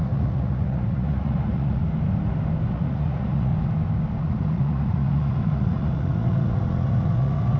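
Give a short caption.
Moto Morini X-Cape 650's Kawasaki-based 650cc parallel-twin engine running at a steady road cruise of about 55 mph, heard from on the bike with road and wind noise.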